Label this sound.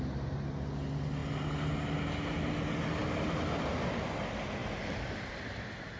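vehicle engine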